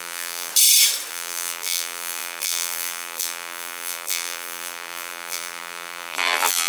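Fennel seeds poured into a dry aluminium kadai, a brief hissing rattle about half a second in, followed by a few light ticks as stray seeds settle. A short metallic clatter comes near the end.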